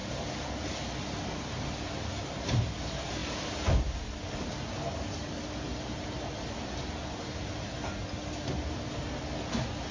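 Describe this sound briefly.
Steady running noise of a fishing boat underway, with the engine's drone and water rushing along the hull, and a steady low hum through it. Three heavy thumps stand out.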